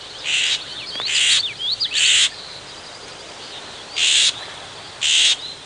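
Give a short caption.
Florida scrub-jays giving harsh, repeated scolding alarm calls while mobbing an indigo snake near their nest.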